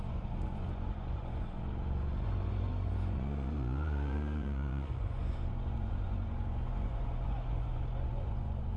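Suzuki Bandit 600's inline-four motorcycle engine under way, its note rising in pitch for a couple of seconds, dropping suddenly about four and a half seconds in, then running steady.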